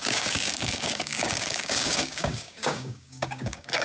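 Cardboard trading-card mega box being handled and opened by gloved hands: irregular crinkling and tearing of the packaging.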